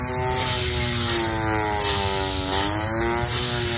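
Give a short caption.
Battery-powered weed eater with a cutting blade.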